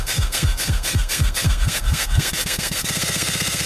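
A hip-hop track chopped by a DJ app's loop: a short slice with a kick drum repeats about four times a second, then the loop shortens, and from about two and a half seconds in it becomes a rapid buzzing stutter.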